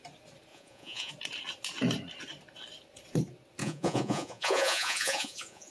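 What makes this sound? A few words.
water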